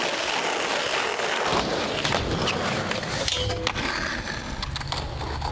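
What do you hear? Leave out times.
Skateboard wheels rolling on rough asphalt, a continuous rumbling hiss, with a few sharp clacks of the board hitting the ground now and then.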